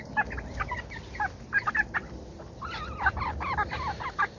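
A flock of small white poultry calling with many short, quick clucks and chirps, thickest in runs partway through, over a low rumble.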